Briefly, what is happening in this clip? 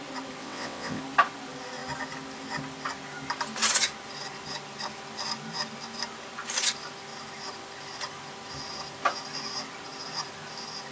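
Small hand carving tool slicing fine cuts into basswood: quiet scratchy strokes and light clicks at irregular intervals.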